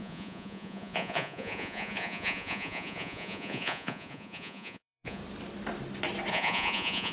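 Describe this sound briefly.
Wax crayons scribbling back and forth on paper: a fast, scratchy rubbing.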